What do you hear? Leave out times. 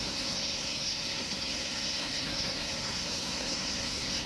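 Engine-driven circular saw ripping a coconut-wood log lengthwise, the engine droning steadily underneath. The cut adds a high hiss that comes and goes in three long stretches.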